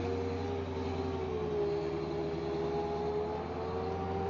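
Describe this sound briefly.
M270 MLRS tracked launcher's Cummins V8 turbo-diesel running as the vehicle moves: a low rumble under a wavering whine.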